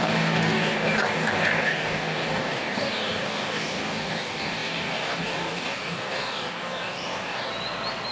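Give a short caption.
A vehicle passes along the road.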